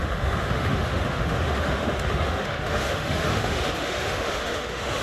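JMW AIR SENS hair dryer with a brushless (BLDC) motor running and blowing air: a steady rush of air with a faint motor whine, stepping louder at the start as the speed slider is pushed up. About four and a half seconds in, the whine falls in pitch and the rush eases as the speed is changed.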